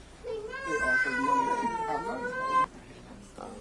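A high-pitched wailing cry, held for about two seconds, sliding slightly down in pitch and cutting off abruptly, over low murmuring voices.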